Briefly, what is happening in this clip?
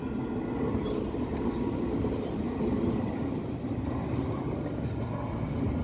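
Level crossing bells ringing as a freight train hauled by two GE DX-class diesel-electric locomotives approaches.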